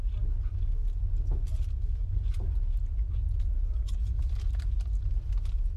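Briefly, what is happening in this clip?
Steady low rumble of a Russian sleeper-train carriage running on the rails, with the crinkling of a potato-chip bag and crunching of crisps as short crackles over it.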